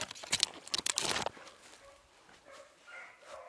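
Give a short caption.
Dogs barking in short, repeated calls throughout.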